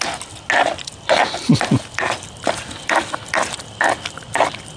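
Stone pestle knocking and grinding in a molcajete, crushing garlic and chile for salsa, in repeated strokes about two a second.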